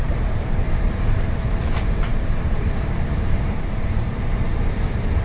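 Cabin noise of a GWR diesel multiple-unit train running at speed: a steady low rumble of wheels on the track and the underfloor engine, with a few brief clicks about two seconds in.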